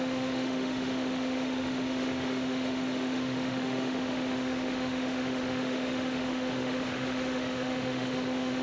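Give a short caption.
Electric RC trainer plane's brushless motor and propeller whining in flight, heard from atop the wing over a steady rush of wind.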